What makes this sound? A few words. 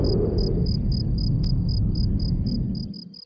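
cricket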